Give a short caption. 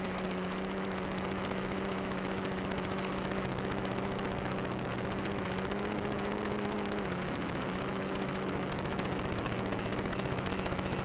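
Electric motor and propeller of an FPV drone in flight, heard through its onboard microphone: a steady droning hum over rushing wind noise.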